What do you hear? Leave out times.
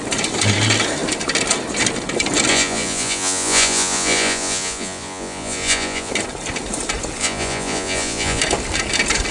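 Running footsteps swishing through grass, with irregular knocks and rustle from a hand-held camera jostled at a run.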